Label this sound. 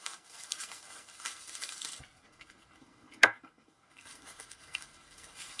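slurping and foil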